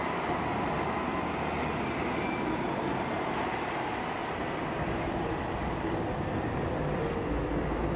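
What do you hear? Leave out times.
Diesel engines of large double-decker coaches running as they pull out and drive past, over steady street noise.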